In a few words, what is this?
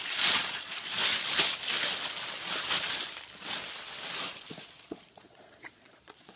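tissue paper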